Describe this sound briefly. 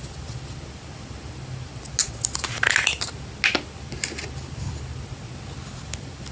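Small plastic cosmetic pots and a plastic spatula being handled: scattered light clicks and taps.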